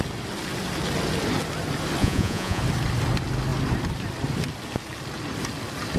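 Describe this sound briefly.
Chicken pieces sizzling in oil in a metal wok, with a metal ladle scraping and clinking against the wok over and over as they are stirred.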